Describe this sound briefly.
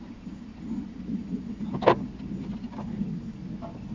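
Light metal clicks and clinks of a hand wrench working the bolts of a 1951 Mercury's thermostat water neck.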